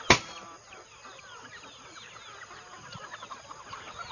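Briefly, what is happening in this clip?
A large flock of chickens clucking and peeping in a dense, continuous chatter of short calls.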